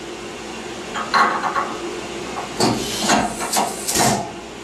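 A CAT40 taper tool holder being put back into a CNC vertical mill's spindle: several knocks and clunks of metal, a first cluster about one and a half seconds in and more from about three to four and a half seconds in.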